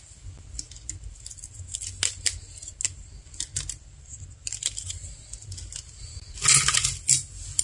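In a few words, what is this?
plastic toy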